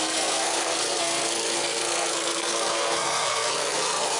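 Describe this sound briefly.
Walk-behind petrol rotary lawn mower with a Briggs & Stratton engine, running steadily while mowing grass. Its engine note dips and recovers slightly as it works through the grass.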